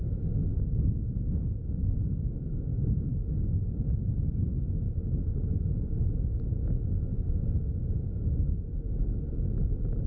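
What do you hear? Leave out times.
Steady low road-and-engine rumble of a moving vehicle, with wind buffeting the camera microphone and a faint steady whine above it.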